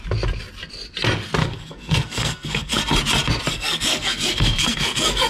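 Hacksaw cutting through the plastic mounting ear of a Ford Coyote throttle-by-wire accelerator pedal: a few scattered knocks as the blade is set, then steady back-and-forth sawing strokes from about one and a half seconds in. It cuts easily.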